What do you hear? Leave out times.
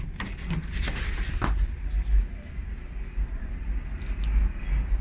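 Hands pressing and smoothing a sheet of card onto hot glue on a tabletop: light rustling of the paper with scattered small clicks and taps.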